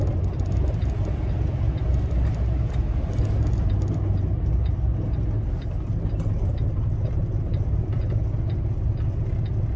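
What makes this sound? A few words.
truck engine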